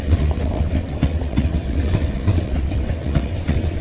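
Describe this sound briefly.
TGV inOui high-speed train rolling past close by, with a low rumble and wheel clatter over the rail joints.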